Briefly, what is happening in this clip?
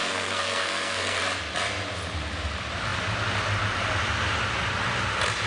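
Farmall tractor engine running steadily under load, pulling a weighted sled at a set pace.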